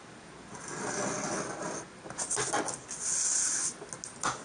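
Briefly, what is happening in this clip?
A paper sheet sliding and rustling as it is turned on a desk, with light metallic clinks and taps of a steel ruler being lifted and set back down.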